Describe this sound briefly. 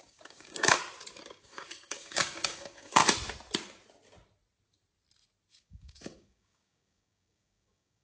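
Soft clay and slime being stretched and torn apart by hand, a dense run of small crackles and clicks.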